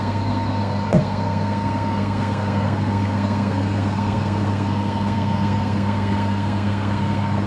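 Date-molasses batter deep-frying in hot oil in an iron kadai: a steady sizzle over a constant low hum, with a single click about half a second in.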